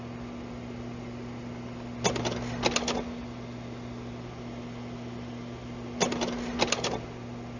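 A steady low hum with two short bursts of rapid mechanical clicking, about two and six seconds in.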